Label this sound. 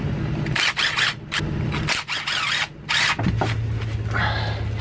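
impact driver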